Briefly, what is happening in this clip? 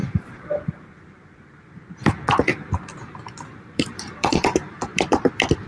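Typing on a computer keyboard: four short bursts of rapid keystrokes with pauses between them.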